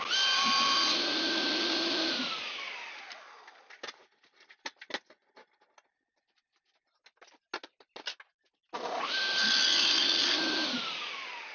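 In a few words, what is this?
table saw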